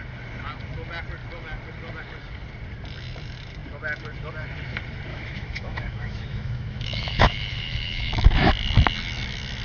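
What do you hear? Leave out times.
A boat's engine runs steadily under the rush of water along the hull as the boat turns to chase a hooked fish, with muffled voices now and then.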